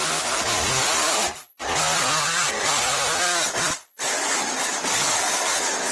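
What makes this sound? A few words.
chainsaw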